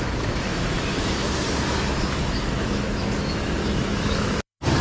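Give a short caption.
Wind rumbling on the microphone of a moving bicycle, over city road traffic with motorcycle and car engines passing.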